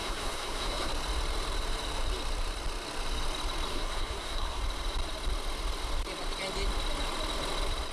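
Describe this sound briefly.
Toyota Alphard engine idling steadily, run to circulate fresh power steering fluid through the system during a fluid flush.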